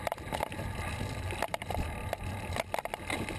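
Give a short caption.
Bicycle riding along a paved path: a steady rumble of wind on the action camera's microphone and rolling tyres, with frequent small rattles and knocks.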